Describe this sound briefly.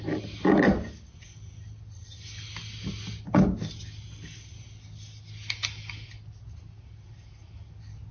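Tools and metal parts being handled on a workbench.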